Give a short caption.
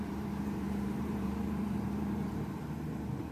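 Diesel engine and hydraulics of a Volvo long-reach excavator running steadily under load as it swings its boom.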